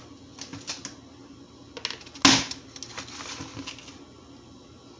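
Clicks and knocks as a plastic protein powder tub is handled and set down on the kitchen counter, the loudest knock about two and a half seconds in, followed by a few lighter clicks.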